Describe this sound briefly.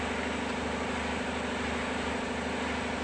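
Steady, unchanging machine hum from a running motor or engine, with a thin high whine above it.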